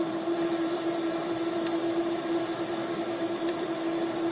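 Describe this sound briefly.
Wave soldering machine running with a steady mechanical hum and one strong, constant low tone.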